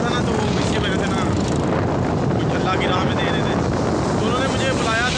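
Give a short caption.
Loud, steady wind rushing over the microphone while moving along a road.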